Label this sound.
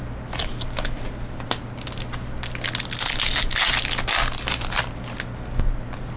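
card pack wrapper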